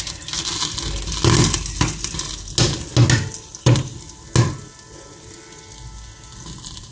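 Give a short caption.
The last popcorn kernels popping in a covered pan of hot ghee and sugar after the burner is turned off, cooking on the remaining heat. Scattered sharp pops come at irregular intervals over a faint sizzle.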